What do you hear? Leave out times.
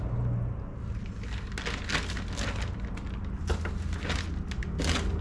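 Plastic zip-top bag crinkling and rustling in irregular bursts as gloved hands scoop cured salmon eggs and wet cure into it.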